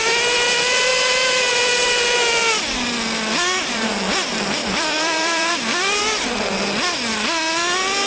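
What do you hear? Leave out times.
Small, high-revving motor of a radio-controlled car, its pitch surging up and down with the throttle.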